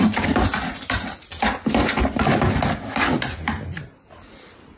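A pug's claws scratching and tapping at a cardboard box, a quick, irregular run of scratches and taps that stops about four seconds in.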